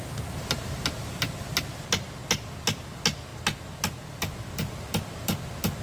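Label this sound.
tool strikes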